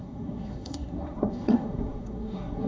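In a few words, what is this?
clicks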